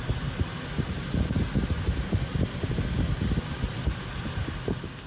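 Wind buffeting the microphone outdoors: an irregular low rumble with many soft thumps, easing off near the end.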